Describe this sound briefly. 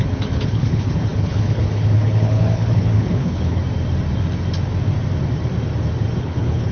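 Scania K340EB coach's engine and road noise heard inside the passenger cabin while under way.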